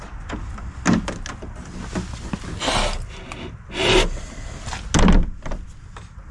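A wooden plank door being opened and shut: a sharp latch click about half a second in, a couple of scraping swishes as it swings, then a thud as it is pushed closed, the loudest sound, about four and a half seconds in.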